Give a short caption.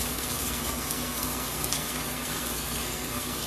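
Dough dumplings frying in a pan of hot oil, a steady sizzle.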